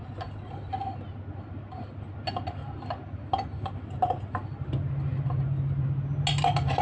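Light scattered clicks and taps of hands handling a desk lamp's metal shade and its cord, with a quicker cluster of louder clicks near the end. A low steady hum comes in about two thirds of the way through.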